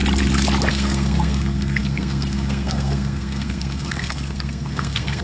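Small splashes and drips of muddy water as stranded fish flop and hands move in a shallow puddle, over a low, steady hum that slowly fades away.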